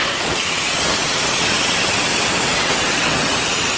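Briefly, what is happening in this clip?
Compressed-air undercoating spray gun spraying oily rust-proofing, a loud steady hiss of air and atomised oil.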